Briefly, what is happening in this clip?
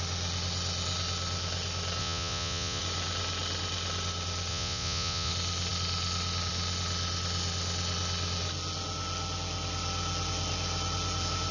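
Electric belt grinder running steadily with a motor hum, and the hiss of a D2 steel Bowie knife blade being ground on the abrasive belt to sharpen it. The grinding sound shifts slightly a few times.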